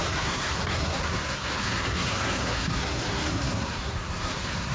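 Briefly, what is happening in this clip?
Small waves washing onto a rocky shore, with wind buffeting the microphone.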